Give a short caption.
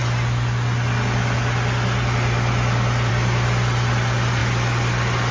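Steady engine-room machinery drone: a strong low hum under an even hiss.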